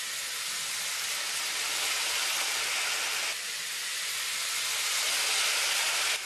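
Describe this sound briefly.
HO-scale slot car trucks whirring along plastic slot track: small electric motors and gears running, the sound swelling and easing as the trucks pass, with a few sudden changes in level.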